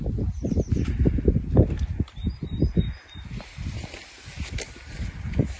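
Wind buffeting the microphone in irregular low gusts, easing off briefly a little past halfway.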